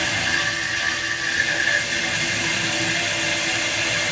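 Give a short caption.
Grundfos Alpha HWR hot water recirculation pump running, with water circulating through the piping: a steady whir and rush with a thin high-pitched tone over it.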